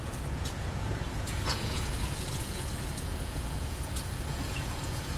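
Ammonium chloride solution dripping from a separatory funnel into the stirred flask, quenching a phenylmagnesium bromide Grignard reaction: a few faint, irregular drip ticks over a steady low rumble.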